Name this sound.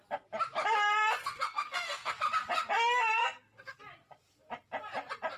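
chicken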